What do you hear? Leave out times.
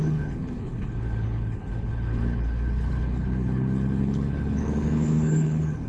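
Caterpillar diesel of a Kenworth W900L semi truck pulling away and accelerating up through the gears, heard from inside the cab. Its engine note climbs and falls back with each of several upshifts, and a high turbo whistle rises with each pull and drops at each shift.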